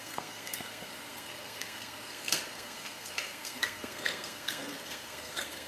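Cat chewing a raw chicken head: faint, wet, irregular clicks and crunches of the teeth working on it, the loudest about two seconds in.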